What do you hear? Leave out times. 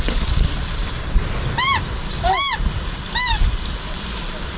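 Metal ladle stirring and scraping diced vegetables frying in an aluminium pot over a wood fire, with a steady sizzle.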